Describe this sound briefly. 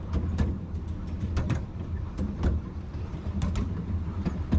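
Miniature railway train running along the track, heard from an open passenger carriage on board: a steady low rumble with frequent sharp clicks and clatters from the wheels on the rails.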